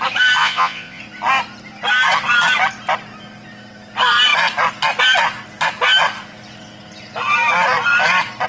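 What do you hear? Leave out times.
Several domestic geese honking together in loud, harsh bouts of rapid repeated calls, broken by short pauses. This is the angry alarm honking of geese squaring up to someone they want to drive off.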